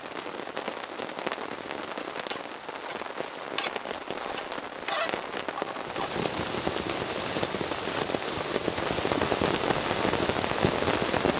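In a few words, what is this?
rain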